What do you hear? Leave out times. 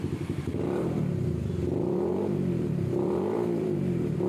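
Suzuki Satria FU 150 fuel-injected single-cylinder engine, breathing through an SKR full-system racing exhaust, revved hard in neutral.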